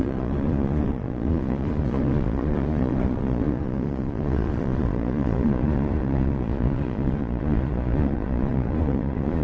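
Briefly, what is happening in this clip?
Freight cars of a CSX freight train rolling across a steel truss bridge: a steady rumble of steel wheels on rail with a continuous clatter of wheel clicks.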